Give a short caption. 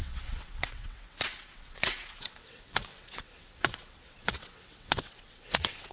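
Hatchet chopping dead branches.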